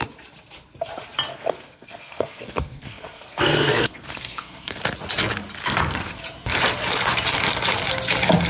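Minced garlic being spooned out of a plastic food-processor bowl into a zipper bag: scattered scrapes and clicks of the utensil on the plastic, with the bag rustling. The handling gets busier in the second half.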